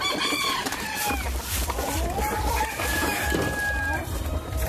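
Roosters crowing: one long crow right at the start and another about three seconds in, its last note held level for about a second.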